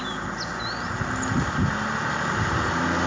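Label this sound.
vehicle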